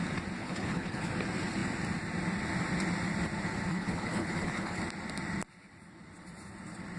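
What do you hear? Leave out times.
Steady cabin noise inside a Boeing 767-300ER on the ground at taxi, a low hum from its General Electric CF6-80C2B6 engines and the cabin air.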